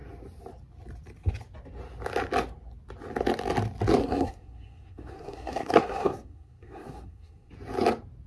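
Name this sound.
hairbrush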